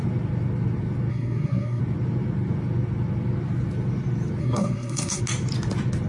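Steady low hum of room tone, with a few small, sharp clicks about four and a half seconds in.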